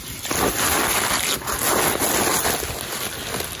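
Handling noise from a woven plastic sack and a mesh fish-trap net: irregular rustling and scraping, several short strokes, as the catch is put into the sack.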